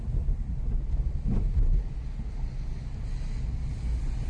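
Low rumble of a car driving, heard from inside its cabin, with wind buffeting the microphone and a brief louder thud near the middle.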